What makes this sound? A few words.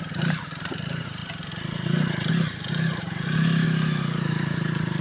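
motorcycle engine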